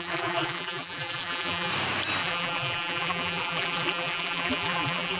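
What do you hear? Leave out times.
Steady drone of running factory machinery.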